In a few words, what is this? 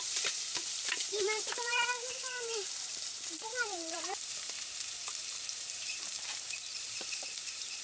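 frying food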